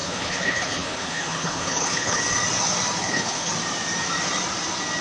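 Diesel engines of a large hydraulic mining excavator and a rigid mining haul truck running together, a steady heavy drone with a thin high whine over it.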